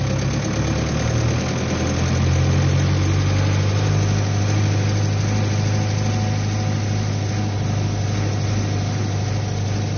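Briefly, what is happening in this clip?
A large farm-machine engine running steadily.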